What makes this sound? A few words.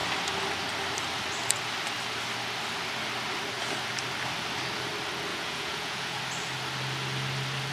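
rifle shot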